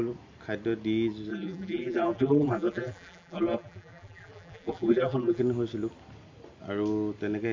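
A man talking, with a steady high-pitched insect chorus droning behind him.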